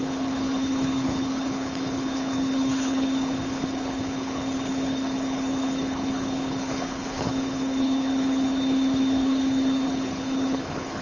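A steady low hum-like tone with a fainter high whine above it, stopping near the end, with a few faint clicks along the way.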